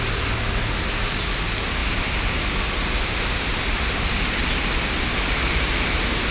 Yilan City, Taiwan - Place the morning
Place the morning, Rainy Day, Traffic Sound, Birdcall, Binaural recordings, Zoom H4n+ Soundman OKM II